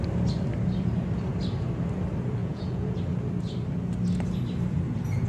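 Outdoor background: a steady low engine hum with short, high chirps of small birds recurring every second or so.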